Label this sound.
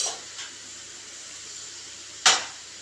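stirring spoon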